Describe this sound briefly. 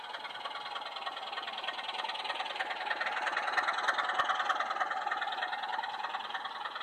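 Model diesel locomotive with a train of mineral wagons running past close by.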